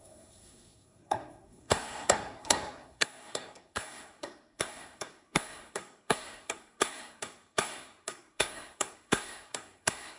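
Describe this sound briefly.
A hammer strikes a steel punch held in the hub of a rusted flywheel rotor on an old Honda moped engine.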